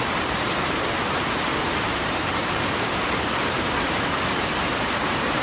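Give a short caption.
Steady rainfall.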